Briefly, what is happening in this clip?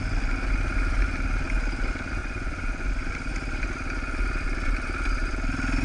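Motorcycle engine running while riding over rough dirt ground.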